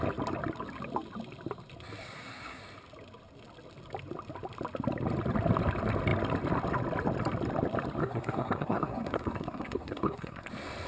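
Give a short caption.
Scuba diver's regulator breathing, heard underwater through a GoPro's housing.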